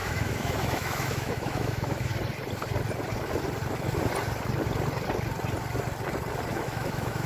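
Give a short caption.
Tuk-tuk's small motorcycle engine running steadily as it rides along a rough dirt road, with wind buffeting the microphone and the carriage rattling.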